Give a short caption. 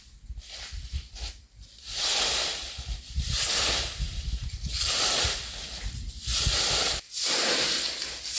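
Straw broom sweeping dry fallen leaves.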